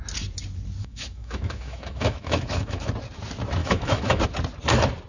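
A quick run of clicks from a hand screwdriver backing out the Torx screw at the side of a Saab 9-3's center console, with rubbing and handling knocks. Near the end come the loudest knocks, from the plastic console side trim being pulled loose.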